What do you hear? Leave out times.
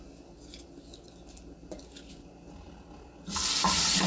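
A few faint clicks.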